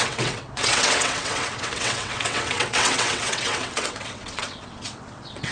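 Foil crisp packet crinkling and crackling as it is handled and set down on a table, in several bursts that thin out near the end.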